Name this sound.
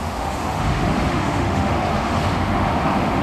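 traffic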